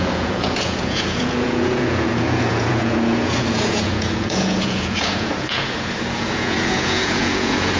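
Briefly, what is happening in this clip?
A few sharp clicks and knocks.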